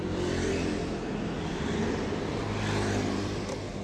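Honda Scoopy scooter's small single-cylinder engine running steadily, starting abruptly out of silence.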